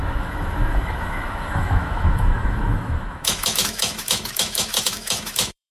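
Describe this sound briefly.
A low, steady rumble of city traffic.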